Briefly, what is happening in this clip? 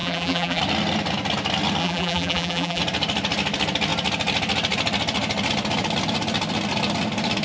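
Loud drag car engine running steadily at a lumpy-free, even rumble near idle.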